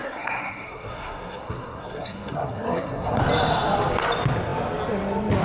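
Basketball bouncing on a hardwood gym floor as it is dribbled, a handful of sharp, irregularly spaced bounces in a large hall, the loudest in the second half. Short high squeaks, likely sneakers on the floor, come in between.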